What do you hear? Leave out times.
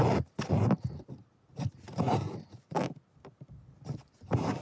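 Embroidery thread being pulled through fabric while chain stitching, a rasping scrape with each pull.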